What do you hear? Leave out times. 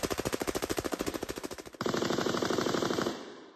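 M249 SAW, a belt-fed 5.56 mm light machine gun, firing long fully automatic bursts of rapid, evenly spaced shots.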